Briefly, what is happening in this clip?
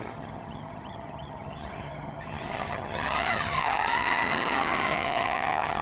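Traxxas X-Maxx 8S RC monster truck's brushless electric motor whining through several runs, its pitch rising and falling with throttle.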